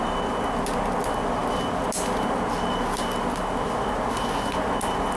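Small scissors snipping the string of a peyote-stitch Kandi bead panel, with the plastic beads clicking against each other: a few sparse small clicks, the sharpest about one and a half seconds in, over a steady hiss.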